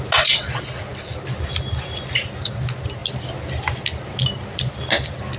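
Close-up eating sounds from people eating with their hands: short wet mouth clicks and smacks from chewing and finger-licking, with a few sharper cracks, the loudest under half a second in. A low steady hum runs underneath.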